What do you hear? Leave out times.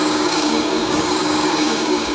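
Simulated diesel truck engine sound played through the speaker of an ESS One Plus sound module in an RC truck.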